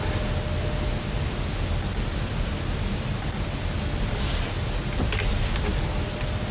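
Scattered computer mouse clicks, several in quick pairs, over a faint steady background.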